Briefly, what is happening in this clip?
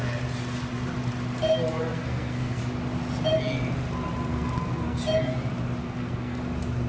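Thyssenkrupp elevator car running.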